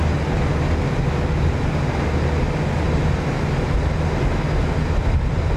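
Car ferry's engines running with a steady low drone, mixed with a rushing noise of wind and water.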